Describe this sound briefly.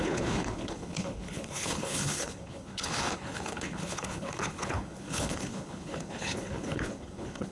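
Cellophane-wrapped sticker packs and a plastic compartment tray being handled.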